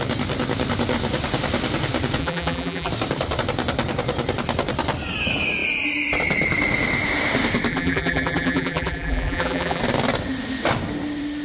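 Aerial fireworks and firecrackers going off in dense, rapid crackling volleys. About five seconds in, a long whistle rises over the crackle and slowly falls in pitch for about four seconds, and a few single sharp bangs follow near the end.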